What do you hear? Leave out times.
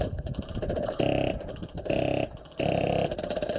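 Wind rumbling on a body-worn camera's microphone over heavy breathing while running.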